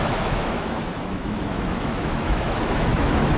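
A soft, even rushing noise that fades a little and then swells back near the end.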